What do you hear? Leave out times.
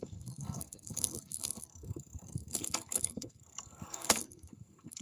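Bicycle rattling and clattering over rough off-road ground: irregular knocks and jangles over a low rumble.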